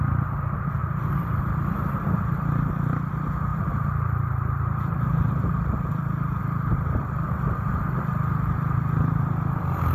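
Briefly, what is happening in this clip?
Motorcycle running steadily while being ridden along a road, its engine noise mixed with wind and road noise.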